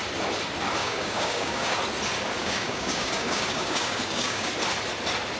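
Freight train of coal hopper cars rolling past: a steady rumble of steel wheels on rail with a repeated clickety-clack as the wheels cross rail joints.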